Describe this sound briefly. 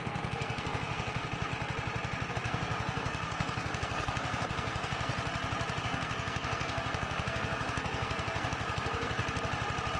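Boat engine running steadily under way, with a fast, even firing pulse, heard from on board.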